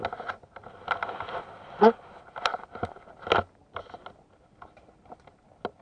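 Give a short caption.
Irregular knocks, clicks and scrapes of an action camera being handled and fitted to a helmet mount, right against the microphone.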